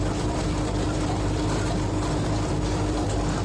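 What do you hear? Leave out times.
Tractor-driven groundnut (peanut) thresher running steadily under load, a continuous mechanical drone with a constant hum as threshed peanuts stream out of its chute.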